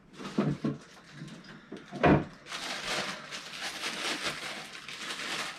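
A few light clicks and one sharp knock about two seconds in, then a plastic bag crinkling continuously as a new cordless router is unwrapped from it.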